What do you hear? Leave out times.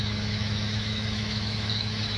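Diesel engine of a heavily loaded Mitsubishi tandem-axle truck pulling up a hill at steady revs as it passes close by, a steady low drone.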